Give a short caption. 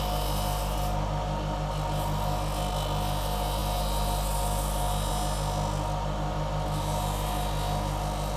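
A 150 mm bench grinder runs with a steady low motor hum. The rubber end of a speargun band is pressed against the wheel in about four spells of rasping grinding, taking off the flare at the band's end.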